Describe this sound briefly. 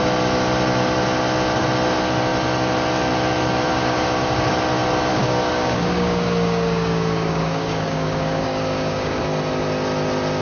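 Yamaha MT-10's crossplane inline-four engine pulling at speed, with wind rush.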